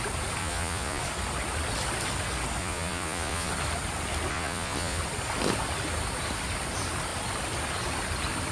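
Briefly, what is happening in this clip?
Steady outdoor background noise of a flowing stream.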